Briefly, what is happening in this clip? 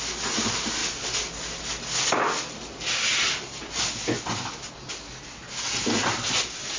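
Plastic bags rustling and things knocking as food is taken out of a refrigerator and set down on a table.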